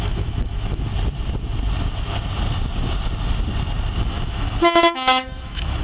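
Class 43 HST power car's diesel engine running, then its two-tone horn sounds about five seconds in: a short higher note followed at once by a short lower one.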